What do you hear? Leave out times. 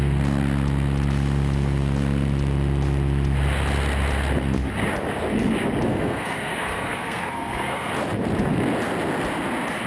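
Single-engine light aircraft's engine and propeller droning steadily inside the cabin, with wind noise through the open door.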